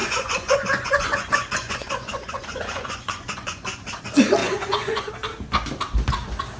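People laughing and snickering in a small room, in rapid choppy bursts, with another long laugh about four seconds in.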